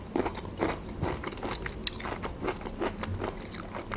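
Close-up crunching and chewing of a pickled gherkin: a quick, irregular run of crisp crunches.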